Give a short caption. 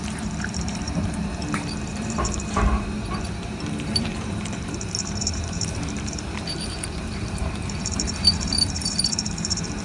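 Kittens eating pieces of mackerel from a plate: wet chewing, lapping and smacking with small scattered clicks. A small collar bell jingles now and then.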